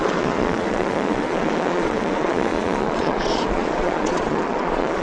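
Steady rushing of a river running over boulders.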